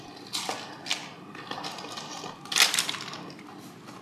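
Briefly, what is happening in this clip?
Small plastic doll accessories (combs, brushes, hand mirrors) clattering as they are tipped out of a cardboard box and spread around by hand. The clatter comes in separate bursts, several quick rattles.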